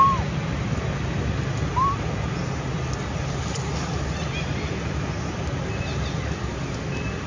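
Steady low outdoor rumble, with two short high calls that rise and fall, the first just after the start and the second about one and a half seconds in. Faint higher chirps follow later.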